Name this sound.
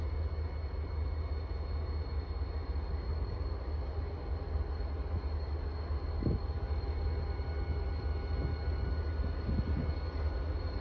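diesel locomotive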